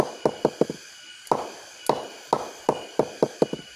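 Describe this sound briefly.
A mallet repeatedly knocking on the flower stalk of an aren (sugar) palm, beating it to soften the stalk before it is tapped for sap. The knocks come in quick, loud runs with short pauses between them.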